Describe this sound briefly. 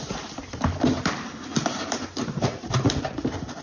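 A corrugated cardboard box being torn open and its flaps pulled apart by hand: an irregular run of sharp rips, snaps and crinkles of cardboard.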